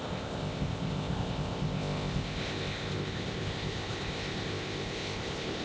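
Twin MTU 12V2000 M96L V12 marine diesel engines running at about 900 rpm in troll mode, with the transmission clutches slipping: a steady low rumble that swells slightly over the first couple of seconds.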